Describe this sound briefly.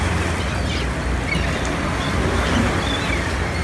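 Shrimp boat's engine running with a steady low hum, with many short bird chirps scattered over it.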